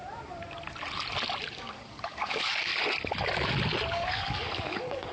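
Footsteps wading and splashing through shallow floodwater and wet grass, loudest about two and a half to four seconds in.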